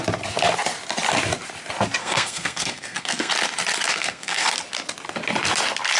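A small paperboard blind box being opened by hand, its flaps pulled open, with crinkling and rustling of the packaging in many short crackles that grow denser and louder near the end.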